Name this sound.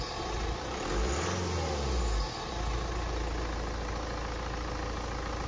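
car engine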